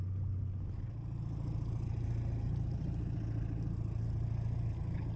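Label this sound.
boat motor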